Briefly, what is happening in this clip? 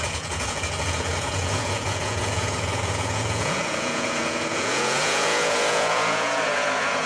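Two drag-racing cars, a Ford Thunderbird and a Fox-body Mustang, rumbling on the starting line.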